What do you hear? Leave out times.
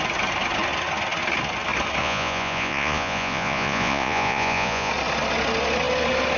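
Farm tractor's diesel engine working under load as it pulls a spring-tine cultivator through dry soil.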